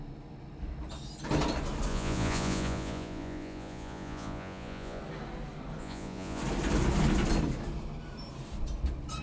Martin Buber St, Jerusalem - Elevator 2 at Bezalel Academy of Arts and Design
Elevator (2) at Bezalel Academy of Arts and Design.
Some people talking, Arabic and Hebrew.